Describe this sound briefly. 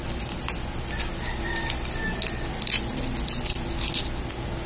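Dry onion skin being peeled off by hand: faint papery crackles and scattered small clicks over a low steady hum.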